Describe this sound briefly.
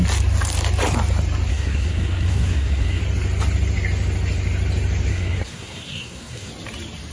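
A marker pen scratching in short strokes on a woven plastic sack, over a low rumble of handling noise on the microphone.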